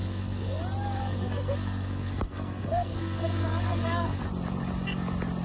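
Motorcycle engine running steadily under its riders, its note shifting higher about four and a half seconds in, with a voice carrying a gliding tune over it. A single sharp click comes about two seconds in.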